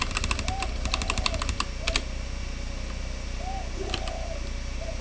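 Computer keyboard keystrokes: a quick run of key taps over the first two seconds, then a few single clicks.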